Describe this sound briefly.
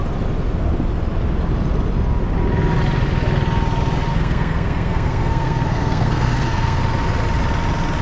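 Steady low rumble of motor vehicle and road noise, with no distinct events.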